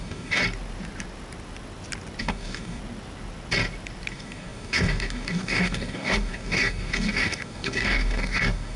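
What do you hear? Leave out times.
Shovel scraping and chipping at ice and slush at the edge of a hole in lake ice.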